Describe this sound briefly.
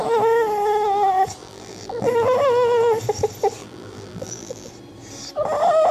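Dog whining.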